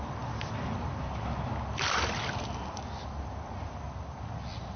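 A cast net being hauled through shallow pond water, with one short, loud splash about one and a half seconds in, over a low steady background rumble.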